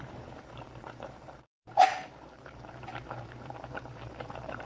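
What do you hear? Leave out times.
Coconut-milk broth with tilapia bubbling steadily at a boil in an aluminium pot.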